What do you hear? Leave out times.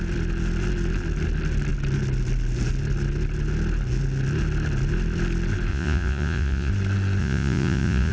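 Dirt bike engine running under way, heard from on the bike. Its note rises and drops again and again as the rider works the throttle along the trail.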